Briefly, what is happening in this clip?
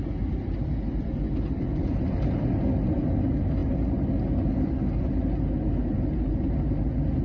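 Cabin noise of an Airbus A321-200 airliner touching down and rolling out on the runway: a loud, steady deep rumble of engines, airflow and wheels.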